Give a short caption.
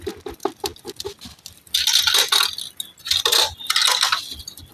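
A plastic plate fanned quickly over a charcoal jiko to get the coals burning.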